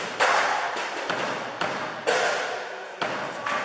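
A child striking the drums and cymbals of a drum kit in irregular single hits, about half a dozen, each hit ringing on with a long echo in a large gymnasium.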